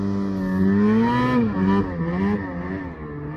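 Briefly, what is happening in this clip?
Snowmobile engine revving up and down while riding through deep powder snow, its pitch wavering constantly.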